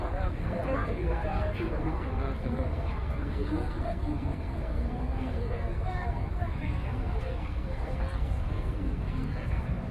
中山美術公園, Taipei City - Walking through the park
First Full Moon Festival, Traffic Sound, A lot of tourists
Please turn up the volume
Binaural recordings, Zoom H4n+ Soundman OKM II